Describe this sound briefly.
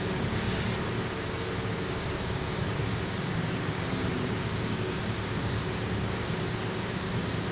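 A steady rushing hiss at an even level with no distinct events, with faint wavering tones underneath.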